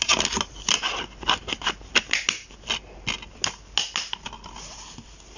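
Plastic DVD case and disc handled: a quick series of sharp plastic clicks and clatters as the disc is pressed onto the case's centre hub and the case is closed.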